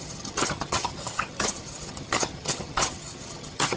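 A deck of tarot cards being handled and shuffled by hand: faint, irregular soft clicks and flicks.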